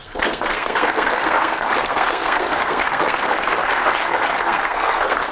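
Lecture-hall audience applauding, a dense, steady patter of many hands clapping that starts just after the talk's closing "thank you".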